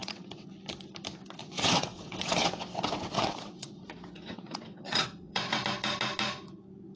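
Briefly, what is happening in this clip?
A paper-and-plastic tapioca flour bag being handled: crinkling and rustling in bursts.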